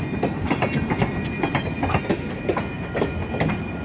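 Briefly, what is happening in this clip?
Freight cars of a passing freight train (covered hoppers and tank cars) rolling by close at speed: a steady rumble with continuous clickety-clack of wheels over the rail joints.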